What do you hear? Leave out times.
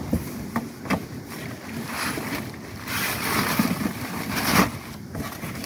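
Plastic packing wrap crinkling and rustling as a new headlight assembly is lifted out of its cardboard box, with a few sharper crackles.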